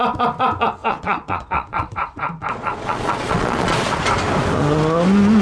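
A man's drawn-out villainous laugh, a rapid 'ha-ha-ha' of about five pulses a second that fades away over about three seconds. A steady hiss follows, with a short rising vocal sound near the end.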